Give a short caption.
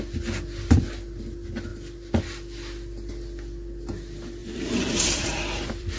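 Kitchen knife cutting a carrot into strips on a cutting board: irregular rasping slicing strokes, with a few sharp knocks.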